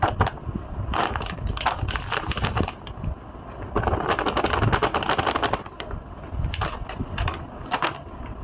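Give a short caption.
Plastic bag of laundry powder detergent crinkling in bursts as it is handled.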